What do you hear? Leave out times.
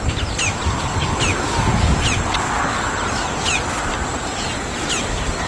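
Wild birds chirping in a wetland, many short high calls throughout, with gusts of wind rumbling on the microphone.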